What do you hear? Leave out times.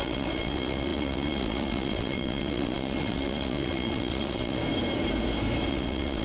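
Steady muffled rumble with a constant high whine from a United Boeing 777's jet engines as the airliner taxis directly beneath, heard through thick glass.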